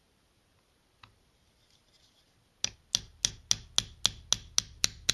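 Hammer tapping a roll pin starter punch, driving a roll pin into an AR-15 gas block to pin the gas tube. One light click about a second in, then sharp, even metal taps about four a second, starting about halfway through; the first tap is the loudest.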